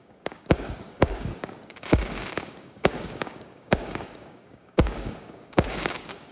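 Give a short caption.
A 0.8-inch, 368-shot fireworks cake firing shot after shot.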